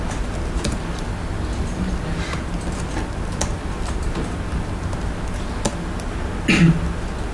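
Slow, scattered computer keyboard keystrokes as text is typed, a few separate clicks, with one louder short knock about six seconds in, over a low steady hum.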